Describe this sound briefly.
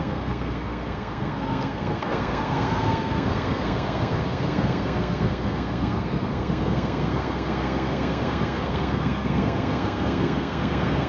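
Daelim Citi 100 motorcycle on the move, its small engine running steadily under a loud rush of wind and road noise on the microphone.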